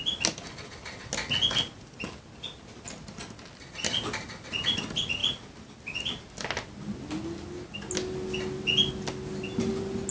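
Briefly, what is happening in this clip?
Small finch pecking berries from a glass bowl: scattered sharp clicks of its beak against the glass and sill, mixed with many short, high chirps.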